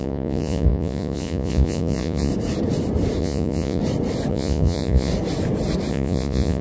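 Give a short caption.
A toothbrush scrubbing algae off a small turtle's shell: a steady rubbing of bristles on shell with many small clicks.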